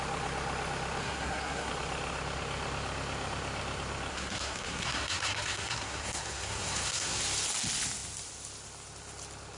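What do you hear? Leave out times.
Pine tree going over on a pull line: a run of sharp cracks as the hinge fibres break.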